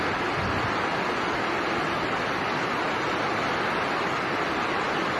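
Steady, even rushing noise of a squall-driven storm, with no distinct thunderclap.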